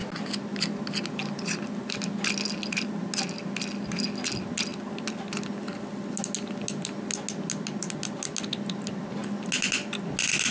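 Small plastic clicks and taps as the buttons of a fidget-toy keychain figure are pressed and fiddled with. Near the end come three louder, quick clusters of clicks.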